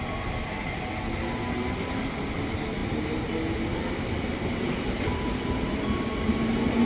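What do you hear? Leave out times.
JR 205 series electric commuter train pulling out, its traction motors whining in several tones that rise steadily in pitch as it picks up speed, over the rumble of wheels on rail.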